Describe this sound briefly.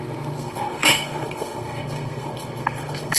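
Silicone spatula knocking now and then against a glass bowl as blueberries are tossed in flour, about seven sharp clinks spread out, over a faint background.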